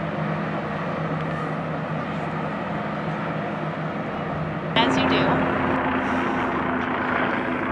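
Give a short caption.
Tug-barge's engines running with a steady low drone over a haze of wind and water.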